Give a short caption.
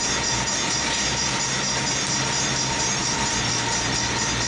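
Model trains running on a layout: a steady hum and whine from the locomotives' small electric motors, with light rattling of the wheels and cars on the track.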